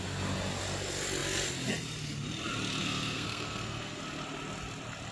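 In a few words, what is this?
vehicle engine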